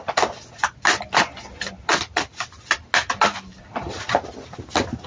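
A tarot deck being shuffled by hand: the cards give a run of soft, irregular clicks, about two or three a second.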